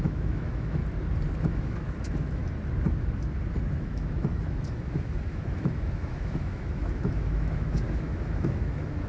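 Inside a car driving slowly through floodwater: a steady low rumble from the engine and tyres, with scattered sharp taps at irregular intervals.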